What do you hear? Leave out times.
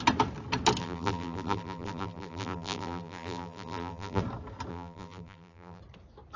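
Manual trailer tongue jack being cranked up, its gears grinding with a faint repeating whine, to lift the hitch and take the load off the weight distribution bars.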